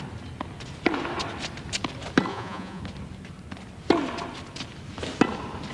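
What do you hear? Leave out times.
Tennis ball struck by rackets and bouncing on the court in a rally.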